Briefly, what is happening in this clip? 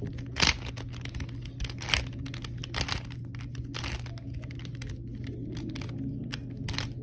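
Plastic Rubik's cube being turned fast by hand.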